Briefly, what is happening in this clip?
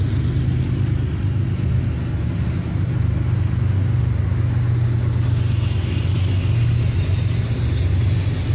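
Departing BNSF diesel-electric freight locomotives at work, hauling a double-stack intermodal train, with a steady deep rumble that grows louder as they approach.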